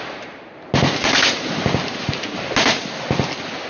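Gunfire on an outdoor range: a few loud shots close together about a second in, then scattered single shots roughly every half second.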